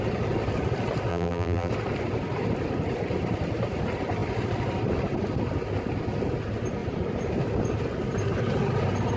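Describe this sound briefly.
Motorcycle engine running steadily while the bike is ridden at low speed.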